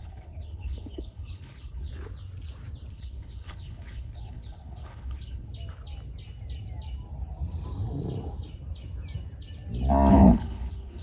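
White zebu cow giving one short, low moo about nine and a half seconds in, with a fainter low call just before it. A rapid high chirping, about three a second, runs through the background.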